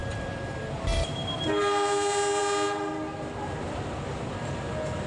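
A CC201 diesel-electric locomotive sounds its air horn once: a chord of several tones held for just over a second, over the steady low rumble of the locomotive. A single sharp knock comes just before the horn.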